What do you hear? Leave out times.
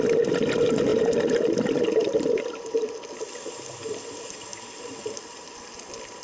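Scuba diver breathing through a regulator, heard underwater.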